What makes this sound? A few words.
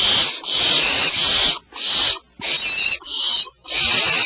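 barn owl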